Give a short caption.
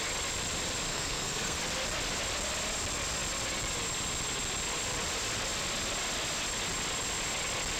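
Loud, steady hiss on the audio of an analog FPV video link from an Eachine Racer 250 quadcopter in flight, with a thin high whine held throughout. Under the hiss a faint tone rises and falls.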